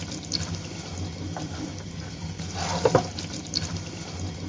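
Goat-meat curry masala sizzling faintly in a pot as a silicone spatula stirs in browned-onion paste, with a few soft scrapes against the pot. This is the bhuna stage, the meat and spices frying in oil before water is added.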